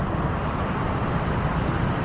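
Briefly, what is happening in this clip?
Road traffic on a busy street: a steady rush of passing cars.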